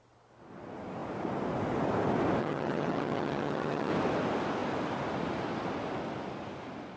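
Ocean surf washing on a beach: a steady rushing noise that swells in over the first couple of seconds and slowly fades toward the end.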